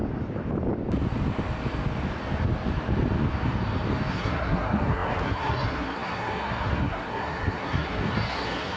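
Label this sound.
jet engine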